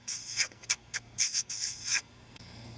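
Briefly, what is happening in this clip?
Young American Bully puppies whimpering: short, faint falling whines that come more and more often.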